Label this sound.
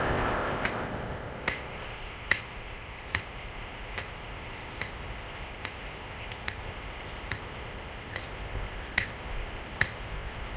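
finger snap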